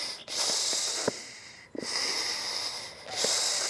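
Bellows of an Apisolis vapor bee smoker being pressed slowly and repeatedly. Each stroke gives a breathy hiss of air and vapor, about one every second and a half, with a few light clicks between strokes.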